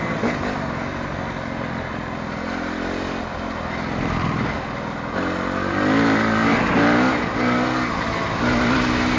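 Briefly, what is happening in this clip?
2009 TM Racing EN 250 F four-stroke single-cylinder enduro engine heard on board while riding, running at part throttle and revving up and falling back again in about half a dozen louder bursts of throttle.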